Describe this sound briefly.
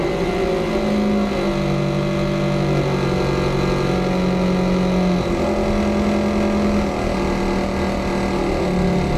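A diesel injection pump test bench running: its electric drive spins a Bosch fuel injection pump under test, giving a loud, steady mechanical hum of several tones.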